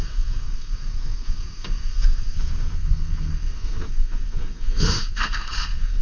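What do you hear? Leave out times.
Low rumble of a hand-held phone microphone being moved about.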